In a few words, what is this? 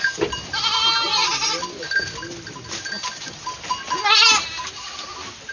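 goat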